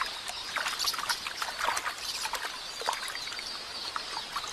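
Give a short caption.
Repeated splashing and sloshing of shallow water as helmeted terrapins lunge at drinking red-billed quelea, with faint high chirps from the birds.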